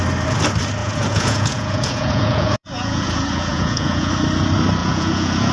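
A passenger auto-rickshaw's small engine runs steadily as the vehicle drives along a dirt road, heard from inside the open cabin. The sound drops out for an instant about halfway through.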